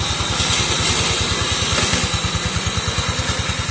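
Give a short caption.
Engine of a walk-behind brush-cutting mower running steadily as it is pushed through undergrowth.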